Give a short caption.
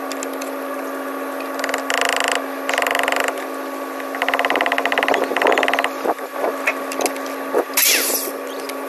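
Wooden shelf being worked by hand.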